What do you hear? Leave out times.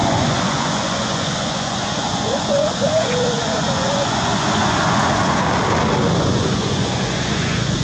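Outdoor background with a low engine hum that swells and fades several times, like vehicles passing, over a steady hiss. Brief high squeaks come in near the later part.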